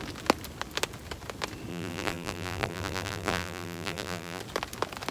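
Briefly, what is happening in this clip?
Light rain: scattered, irregular ticks of drops falling on the tarp overhead.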